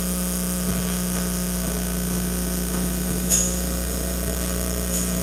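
Steady electrical mains hum in the sound system, with one faint tick about three and a half seconds in.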